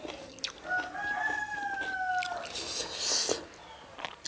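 A rooster crows once in the background, a single long, slightly falling call starting about half a second in. Around it are close eating sounds: short clicks and mouth noises, and a hissy slurp of noodles a little past the middle.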